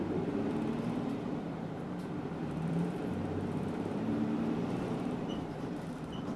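Mitsubishi Fuso Aero Midi KK-MK27HM bus's diesel engine, heard from inside the cabin as the bus drives off. The engine note climbs and drops back several times as it shifts up through the gears, over steady road noise.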